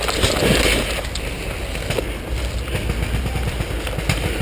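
Rustling and light clicks of dry brush, leaves and handled gear at close range, over a steady low wind rumble on the microphone.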